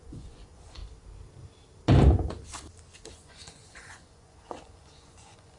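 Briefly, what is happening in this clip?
Small handling sounds in a quiet room.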